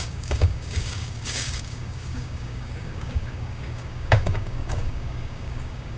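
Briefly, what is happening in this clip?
Hands unwrapping and handling cardboard trading-card boxes: shrink wrap crinkling and tearing, and many irregular taps and knocks as boxes are set down, stacked and opened on a desk. A steady low hum runs underneath.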